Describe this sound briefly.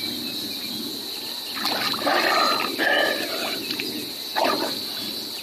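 Water splashing and sloshing as a person moves through the sea inside a bamboo fish trap.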